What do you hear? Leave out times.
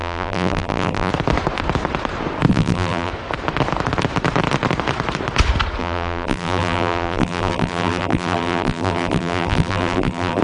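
Aerial fireworks display.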